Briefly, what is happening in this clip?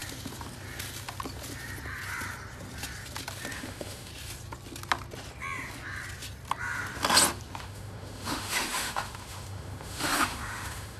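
Wet soil and mud squelching as it is trodden by a bare foot and worked by hand in a plastic tub.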